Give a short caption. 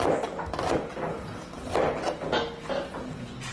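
Kitchen knife slicing garlic cloves on a wooden cutting board.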